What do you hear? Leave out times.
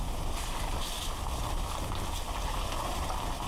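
Car driving on a wet road in the rain.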